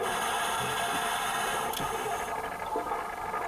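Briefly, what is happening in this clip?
Scuba diver breathing through a regulator underwater.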